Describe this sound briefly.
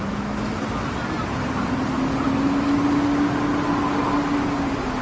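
Steady city traffic rumble.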